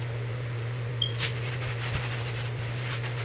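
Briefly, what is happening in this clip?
Cloth rag rubbing and wiping stain into a plywood shelf: soft, uneven scrubbing strokes with a few light taps, over a steady low hum.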